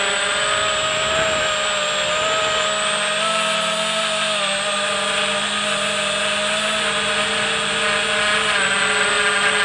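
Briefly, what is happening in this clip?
Electric motors and propellers of a small remote-controlled drone heard from its onboard camera: a steady buzzing whine made of several pitched tones that drift slightly up and down as the throttle changes.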